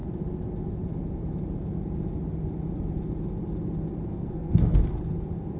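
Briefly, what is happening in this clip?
Steady road and engine hum inside a moving car's cabin, with a low drone.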